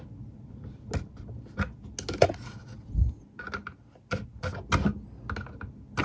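Irregular light clicks and taps of a thin metal pick working the plastic burr-adjustment ring around the conical burr of a Bodum coffee grinder, the ring being nudged back to its starting position.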